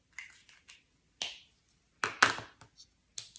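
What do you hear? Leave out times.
Clear plastic cellophane film crinkling and rustling as it is handled and folded around a small craft piece, in two long stretches.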